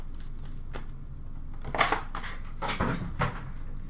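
Cardboard trading-card box and foil packs being handled on a glass counter: light scratchy rustles and small taps, with one louder rustle about halfway through.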